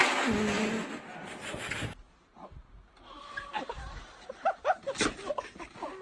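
Loud rough rolling noise of a hand pallet truck ridden fast along a floor until a crash. Then people's excited voices and cries with a sharp knock as a worker falls from a trestle stand onto the ground.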